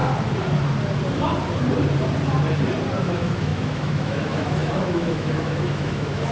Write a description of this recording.
This is a recording under a porch which surrounded the famous 'Place des Vosges' located in the 3th district in Paris. I used Schoeps MS microphones (CMC5 - MK4 - MK8) and a Sound Devices Mixpre6.